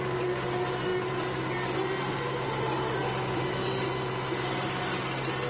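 Farm tractor engine running steadily under load, pulling a tine cultivator through the soil.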